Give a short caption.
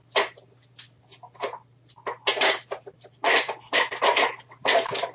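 Plastic blender parts being handled and fitted together: irregular rustles, scrapes and clattering knocks.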